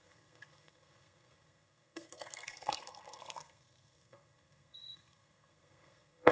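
Water poured from a glass jug into a glass mug, splashing for about a second and a half. A short high glassy ping follows, then a sharp knock near the end as the jug is set down.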